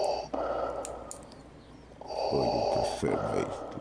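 A man's heavy, close-up breathing in long, slow breaths. The second breath, starting about two seconds in, carries a low voiced groan.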